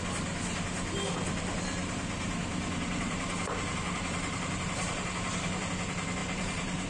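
A steady engine-like hum with a low drone, and over it the faint tapping of a knife shredding cabbage on a wooden chopping board. One sharp knock comes nearly three and a half seconds in.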